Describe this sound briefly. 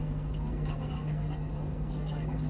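Steady drone of a truck's engine and tyres on a wet highway, heard from inside the cab.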